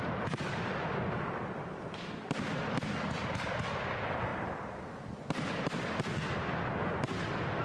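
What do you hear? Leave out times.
Aerial fireworks shells bursting overhead, one bang after another with the sound dying away between them.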